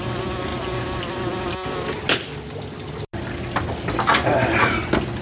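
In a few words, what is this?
insect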